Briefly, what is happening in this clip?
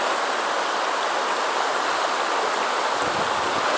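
Shallow, rocky river rushing steadily over stones in a riffle, a constant close water hiss.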